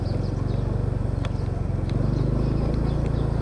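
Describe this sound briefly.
Motor scooter engine running steadily at low riding speed, a low even hum, with a few light clicks.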